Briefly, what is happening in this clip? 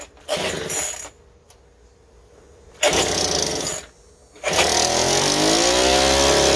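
Craftsman gas leaf blower's small engine being pull-started: several quick pulls of the recoil starter.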